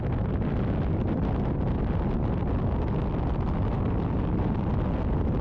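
Steady wind rushing and buffeting over the microphone of a camera mounted outside a moving truck, mixed with road noise from the truck towing a travel trailer.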